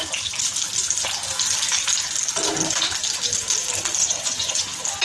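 Potato-and-chicken snacks shallow-frying in hot oil in a pan: a steady, fine crackling sizzle, with a brief louder rush of noise near the end.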